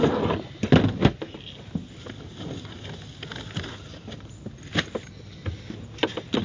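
Gear being handled in a minivan's open rear cargo area: scattered knocks and clicks over rustling, a cluster in the first second or so, then more near the end.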